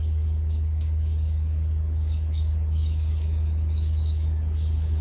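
Caged lovebirds chirping, many short high twitters scattered throughout, over a loud steady low hum.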